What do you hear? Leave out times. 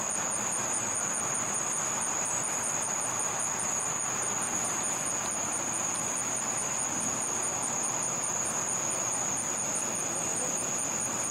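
Chorus of night insects.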